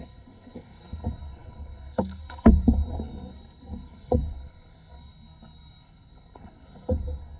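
Canoe being paddled: irregular knocks and thumps of the paddle against the hull every second or two, the loudest about two and a half seconds in, over faint water noise.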